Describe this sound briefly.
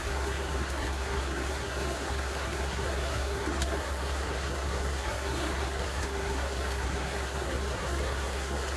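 Frick sawmill's large circular saw blade spinning free between cuts, with its belt-driven mill machinery running: a steady hum with a held tone, with no cut in progress.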